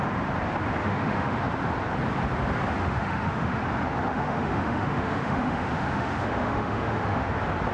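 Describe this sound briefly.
Steady road-traffic noise from vehicles crossing the Brooklyn Bridge roadway, an even continuous rush with no breaks.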